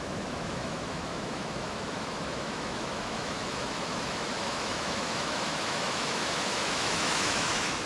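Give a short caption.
Shallow ocean surf washing in over sand at the water's edge, with small waves breaking beyond.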